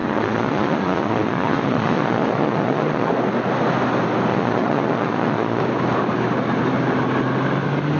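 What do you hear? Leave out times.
Personal watercraft engine running, its pitch sliding up and down as it is throttled and passes by, over the hiss of spray.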